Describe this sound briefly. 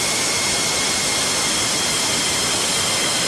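F-15E Strike Eagle jet engine whine on the ramp.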